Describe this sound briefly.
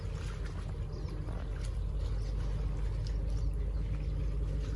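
Low, steady engine drone of a motorboat out on the water.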